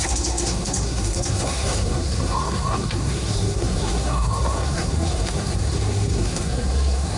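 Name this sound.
spoon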